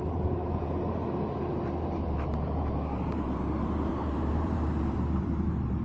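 A motor vehicle's engine running steadily: an even low rumble that holds without rising or falling.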